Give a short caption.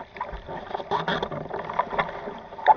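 Water splashing and sloshing against the hulls of a sailing kayak catamaran under way in choppy sea.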